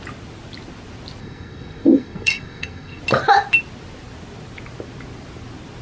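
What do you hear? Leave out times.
A woman's disgusted mouth and throat sounds while tasting baby food.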